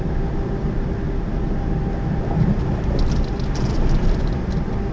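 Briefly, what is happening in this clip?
Inside a diesel lorry's cab at motorway speed: the steady low drone of the engine and road noise, with a faint steady whine.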